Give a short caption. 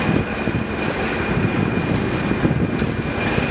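Alco S2 diesel switcher pulling a passenger train away, its turbocharged engine running under load.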